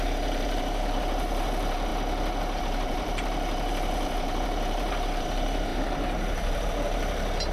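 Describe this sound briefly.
Heavy diesel truck engine idling steadily, a constant low drone with a held mid tone, with a few faint clicks mixed in.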